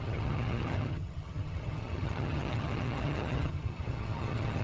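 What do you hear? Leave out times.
A train passing: an EMD GP-9 diesel locomotive working as it pulls a string of hopper cars, with the cars' wheels rolling on the rails.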